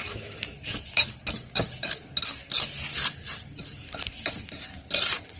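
Metal spoon stirring and scraping sliced lemongrass in a bowl, with irregular clinks against the bowl and a longer scrape about four and a half seconds in.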